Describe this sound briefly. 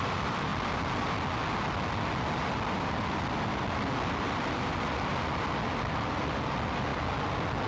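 Space Shuttle Main Engine (a liquid-hydrogen, liquid-oxygen rocket engine) firing on its test stand, a steady, unbroken rushing noise that neither rises nor falls.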